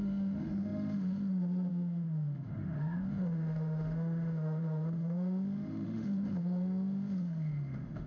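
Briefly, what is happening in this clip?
Audi Quattro A2 rally car's turbocharged inline five-cylinder engine, heard from inside the cockpit, its revs climbing and dropping again and again as the car accelerates and slows on the stage.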